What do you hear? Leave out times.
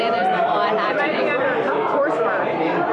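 Many people talking at once in a crowded bar room: steady overlapping chatter with no single clear voice.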